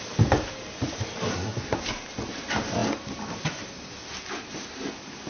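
A toddler crawling on wooden stairs, her hands, knees and feet knocking and patting irregularly on the treads.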